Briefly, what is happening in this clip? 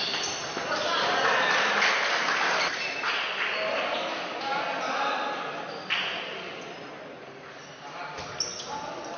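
Table tennis rallies: the ball clicking off bats and table again and again, over the chatter of many voices echoing in a large hall.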